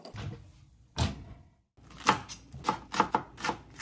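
Kitchen knife chopping green onions on a bamboo cutting board: quick, even strikes about four a second, starting about two seconds in. Before that, light handling sounds and a single thump as frozen gyoza are set into a frying pan.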